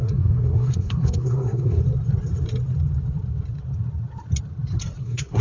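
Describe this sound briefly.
Steady low engine and road rumble of a car driving, heard from inside the cabin.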